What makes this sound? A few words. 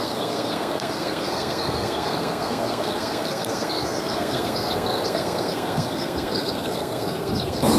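birds, train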